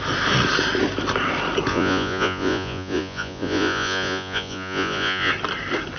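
A person chewing a hard dark chocolate Nantucket cookie, with faint, irregular crunches.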